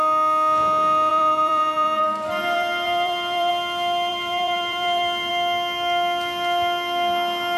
Lübeck, Altstadt, St. Jakobi Kirche zu Lübeck - pipe organ tuning
pipe organ being tuned at the church of saint Jacob. wonderful experience of subtle changing frequencies, reverberated and thus interfering with each other. outside a speeding motorcycle, also reverberated inside the church's body. quite stunning acoustics at this church. visitors talking and walking around the place.
motorcycle
Lübeck, Germany, 3 October